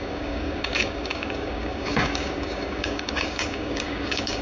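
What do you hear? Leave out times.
Scattered small clicks and knocks of an airsoft gun and its stripped parts being handled.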